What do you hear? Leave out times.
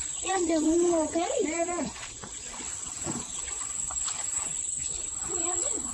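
A steady high-pitched insect buzz runs throughout.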